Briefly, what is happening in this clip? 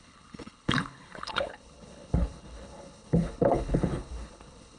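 Muffled knocks and clunks of an action camera in a waterproof housing being handled and lowered into a pond.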